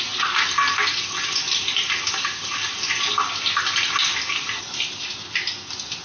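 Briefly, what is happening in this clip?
Soya chunks deep-frying in hot oil in a kadai: a steady sizzle thick with small crackles and pops.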